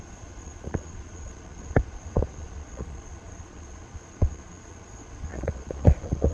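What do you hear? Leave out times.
Irregular dull thumps and bumps, typical of a phone being handled while it films: a few spread out.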